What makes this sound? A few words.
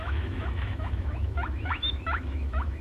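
chirping calls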